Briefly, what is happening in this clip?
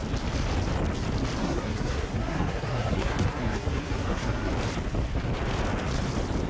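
Heavy wind buffeting on the microphone of a Kawasaki Ninja 250 riding at steady cruising speed, with the motorcycle's engine and road noise underneath. The rumble is loud and even throughout, with no change in speed.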